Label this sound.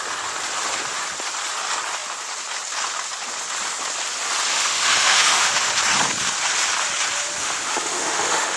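rushing noise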